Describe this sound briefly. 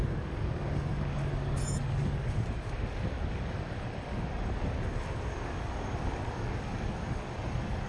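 City road traffic heard from a moving bicycle.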